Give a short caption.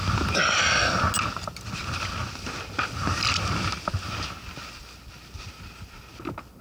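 Handling noise of gloved hands pulling fishing line to free a snagged lure.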